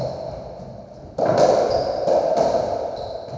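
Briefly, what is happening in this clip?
A racketball rally on a squash court.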